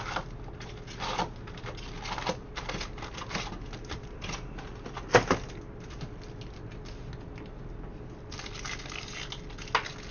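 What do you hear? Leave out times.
Trading card boxes and foil packs being handled on a table: scattered taps and clicks of cardboard and packs being set down.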